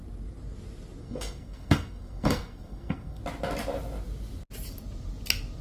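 Dishes and bowls being handled and set down: about five sharp knocks and clinks, the loudest about one and a half seconds in, with a short scrape in between, over a low steady hum.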